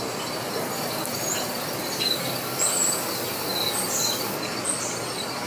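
Outdoor ambience: a steady background hiss with short, high bird chirps scattered through it, and a brief click near the end.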